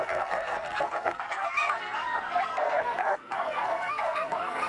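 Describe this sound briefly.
A large chorus of harnessed sled dogs barking, yipping and howling over one another without a break, the clamour of teams straining to run while they wait to start.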